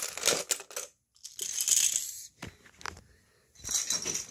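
Loose plastic Lego bricks clattering as a scoop of them is dropped into a clear plastic bin, in three bursts of rattling clicks, the last near the end.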